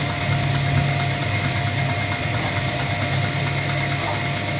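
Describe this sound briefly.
Steady machine drone with a constant whine, like a motor running.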